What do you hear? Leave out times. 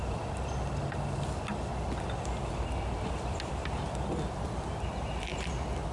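Scattered light clicks and knocks, about five in all, from a climber's boots and gear on XOP mini climbing sticks and an aider as he steps down the tree trunk, over a steady low rumble.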